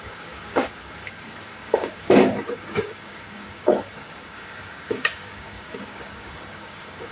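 Spot welding a 21700 lithium-ion cell pack with a handheld two-probe pen: a few sharp snaps, the loudest about two seconds in. Lighter clicks and knocks follow as the probe leads are lifted off and handled.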